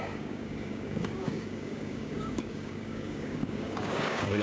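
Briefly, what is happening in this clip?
Tennis rally on grass.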